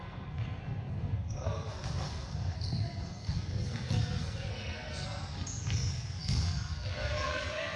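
Basketball bouncing on a hardwood gym floor during play, with repeated thuds, short high sneaker squeaks and players' and spectators' voices in a large gym.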